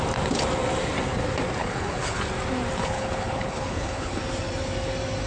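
2008 Hummer H2's 6.2-litre V8 idling: a steady low rumble with a faint constant whine over it, and a couple of light clicks about a half and one and a half seconds in.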